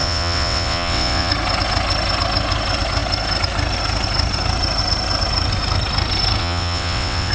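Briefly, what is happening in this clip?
MTZ 820.4 tractor's turbocharged diesel engine running, with a steady high whistle.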